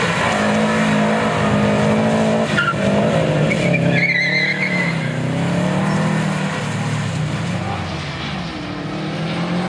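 Subaru Legacy's flat-four engine revving and easing off as the car is driven sideways through cones on a wet skidpan. There is a brief high squeal about halfway through, and the engine winds down near the end as the car comes to a stop.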